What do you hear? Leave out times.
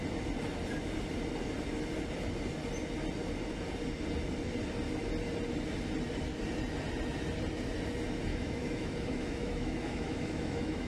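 Empty iron-ore wagons of a freight train rolling past close by: a steady, continuous rolling noise of steel wheels on the rails.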